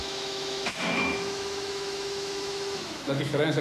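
Materials-testing machine running with a steady hum and one held tone, with a single sharp crack about a second in.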